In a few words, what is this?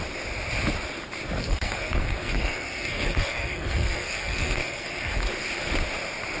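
footsteps in snow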